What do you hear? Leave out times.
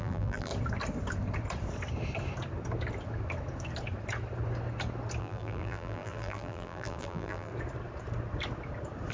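Water lapping and splashing against the hull of a small sailboat under way: many small irregular slaps and drips over a low steady rumble.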